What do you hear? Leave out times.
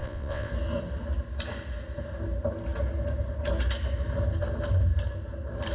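Ice hockey play around the goal crease: skate blades scraping the ice and repeated sharp clacks of sticks and puck against each other and the goalie's pads.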